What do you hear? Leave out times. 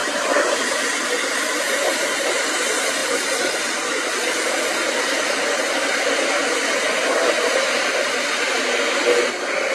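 Diesel engines and hydraulics of several Caterpillar tracked excavators (a 320CL and a 320B among them) working under load: a steady mechanical drone with a few short knocks from tracks and buckets.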